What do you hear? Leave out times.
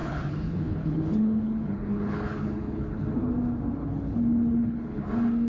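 Car cabin noise while driving: a steady engine and tyre rumble.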